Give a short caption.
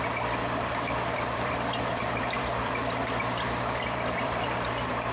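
Aquarium filter water trickling and splashing steadily into the tank over a low steady hum, with scattered small ticks.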